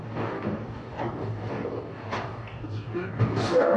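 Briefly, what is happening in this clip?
Irregular knocks, scrapes and rustles of cardboard and plastic as round white plastic brewing gear is handled and lifted out of a cardboard shipping box.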